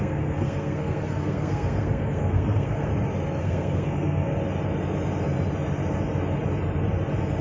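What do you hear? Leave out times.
Kobelco hydraulic excavator's diesel engine running steadily as the machine lifts and carries a heavy pulley block on a sling.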